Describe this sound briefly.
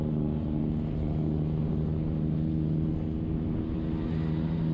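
Motor vehicle engine running steadily while under way, its pitch holding level for long stretches and shifting a few times.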